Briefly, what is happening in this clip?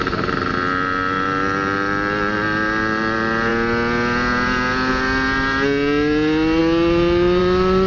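Yamaha Force 1 two-stroke underbone motorcycle engine accelerating hard through the gears. Its pitch climbs in long rising sweeps and drops suddenly at each upshift.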